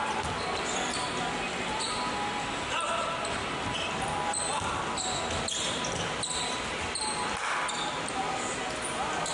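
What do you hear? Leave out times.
A basketball game in a large indoor hall: the ball bouncing on the court in repeated knocks, over players' indistinct shouts and chatter echoing around the hall.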